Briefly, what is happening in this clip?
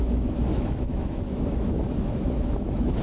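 Hong Kong double-decker tram running along street track: a steady low rumble of wheels and traction motor, with wind noise on the microphone.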